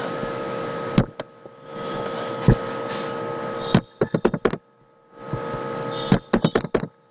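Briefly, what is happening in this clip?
Computer keyboard keystrokes and mouse clicks as code is edited: single sharp clicks alternating with quick bursts of several taps. A steady hum runs underneath and cuts in and out.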